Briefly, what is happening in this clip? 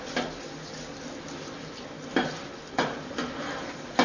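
Sliced tomatoes and onions frying in hot oil in a stainless steel pot, sizzling steadily, while a metal slotted spatula stirs them and knocks and scrapes against the pot several times.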